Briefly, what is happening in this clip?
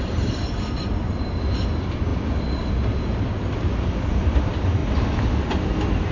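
A SEPTA Market–Frankford Line train of Kawasaki M-4 cars pulling into the platform.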